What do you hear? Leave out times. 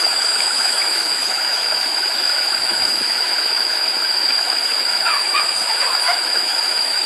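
Steady rushing of a flowing stream.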